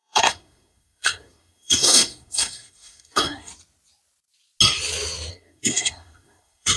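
A woman coughing in a string of short, sharp coughs, with one longer rasping burst about four and a half seconds in, while eating chilli-hot noodles.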